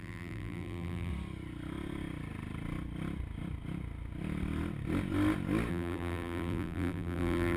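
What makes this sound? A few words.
motorcycle engine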